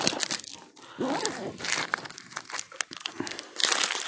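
Plastic bag crinkling and rustling in irregular bursts of sharp crackles, as food is handled out of it for feeding.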